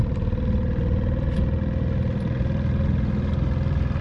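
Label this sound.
outboard motor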